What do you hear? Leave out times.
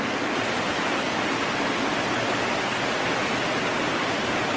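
Small waterfall cascading over mossy rocks into a shallow pool: a steady, unchanging rush of falling and splashing water.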